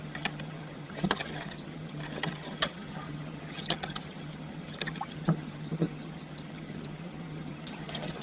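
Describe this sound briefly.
Scattered light clicks and knocks of gear handled in a plastic fishing kayak.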